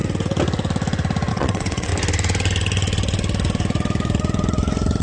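Small motorcycle-type engine running steadily close by, with a fast, even firing pulse. Two short clicks sound about a half and one and a half seconds in.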